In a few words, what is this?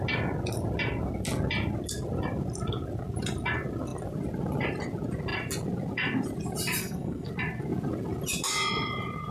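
clink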